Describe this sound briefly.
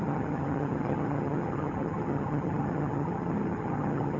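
Twin engines and propellers of a Diamond DA42 droning steadily, heard from inside the cabin, with an even pitch and level throughout.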